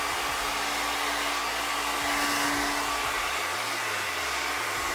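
Handheld hair dryer running steadily, a constant hum under the rush of its air. It cuts in abruptly just after the start.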